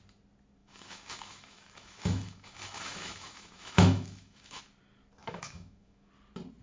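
Clear plastic bag rustling and crinkling as a small plastic hanging-fan motor unit is pulled out of it, with two thuds as the unit knocks down, the second, about four seconds in, the loudest; a few lighter knocks follow.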